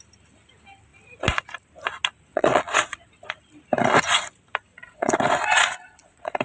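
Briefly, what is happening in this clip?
Raw onion being sliced by hand with a kitchen knife: crisp crunching and rustling of the onion layers in short spells, with sharp clicks scattered between them.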